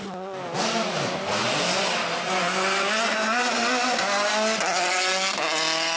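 Rally car engine at full throttle, accelerating through the gears: the pitch climbs, drops back sharply at each upshift, twice in the second half, then climbs again. It gets louder about a second in.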